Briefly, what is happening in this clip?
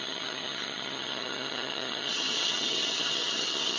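Diesel locomotive sounds played by the onboard sound decoder and tiny speaker of a Rapido N-scale VIA F40PH-2D model standing still: a steady engine drone with a thin whine.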